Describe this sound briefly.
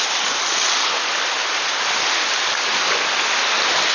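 Whitewater river rapids rushing steadily around an inflatable raft, a constant hiss of churning water.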